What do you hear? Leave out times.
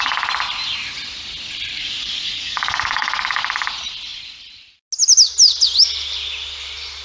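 Woodland birdsong.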